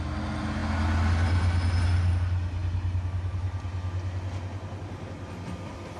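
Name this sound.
train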